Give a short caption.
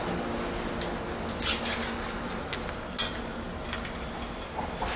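Masking tape being pulled off its roll in short rips and torn.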